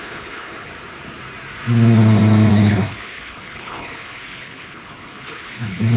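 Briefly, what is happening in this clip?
A man snoring in his sleep.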